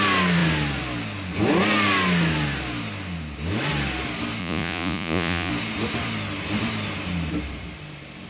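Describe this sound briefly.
Fuel-injected GM 3.1L V6 running with its electric radiator fan blowing.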